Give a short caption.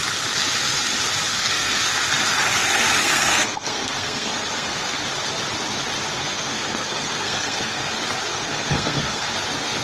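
Yardlong beans and dried fish sizzling as they are stir-fried in a nonstick frying pan.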